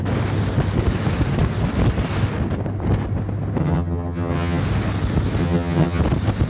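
Outboard motor, 25 hp, running steadily as a jon boat cruises under way, a constant low hum under wind rushing over the microphone; the wind hiss eases for a couple of seconds in the middle.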